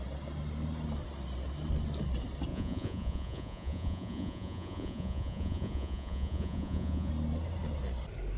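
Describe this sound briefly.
Pickup truck engine running under way on a rough gravel track, heard from inside the cab: a steady low drone whose engine note rises and falls.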